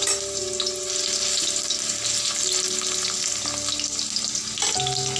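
Chopped onion, bay leaves and cumin seeds sizzling and crackling in hot oil in a metal kadai, stirred with a spoon, with a sharp knock about four and a half seconds in.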